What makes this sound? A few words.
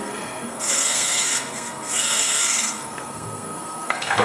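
sandpaper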